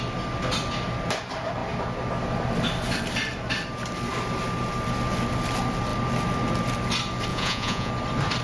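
Steady hum of commercial kitchen ventilation and equipment, with a thin steady high whine over it and scattered clicks and clatters of utensils and dishes.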